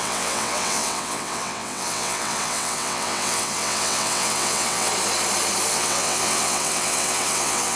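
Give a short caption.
Shuttle bus engine running steadily close by, a continuous engine hum.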